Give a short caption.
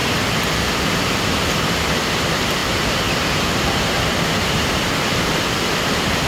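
Loud, steady rushing noise, even and unchanging, with no distinct racket strikes standing out from it.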